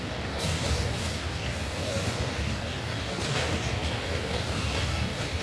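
Freight train of covered hopper cars rolling past, a steady noise of steel wheels running on the rails.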